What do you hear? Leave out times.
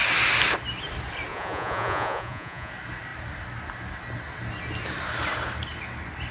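A drag on a vape.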